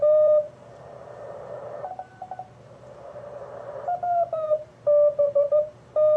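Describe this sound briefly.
Morse code (CW) signal received on an Icom IC-746 transceiver on the 40-metre band, heard through an NE QRP SCAF-1 switched-capacitor audio filter: a keyed tone beeping out dots and dashes.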